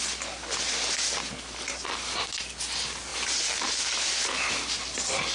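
Rustling of a paper napkin as gloved hands wipe clean, with a run of small sharp clicks and rubbing noises.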